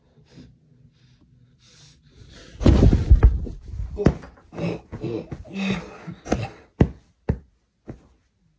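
Handling noise from a phone being moved about against bedding: a loud rumbling rub over the microphone starts about two and a half seconds in, followed by a series of sharp knocks and bumps.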